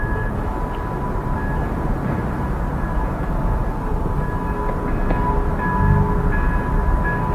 Binaural recording of city atmosphere on first Christmas Day.
Recorded with Soundman OKM on Sony PCM D-100